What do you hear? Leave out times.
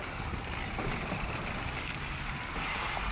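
Electric mountain bike riding over a rough dirt track: tyres crunching and the bike rattling and knocking over bumps.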